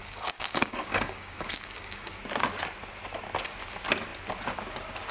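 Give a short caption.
A printed cardboard product box being handled and opened by hand: irregular rustling, scraping and tapping of the cardboard and lid.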